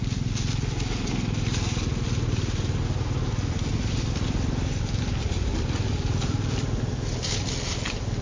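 Dry fallen leaves crackling and rustling in short spells over a steady low rumble.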